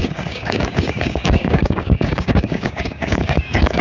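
Footsteps of someone walking quickly, with irregular knocks and rubbing from a handheld phone several times a second.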